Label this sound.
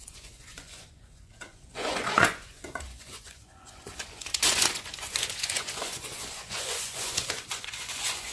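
plastic wrap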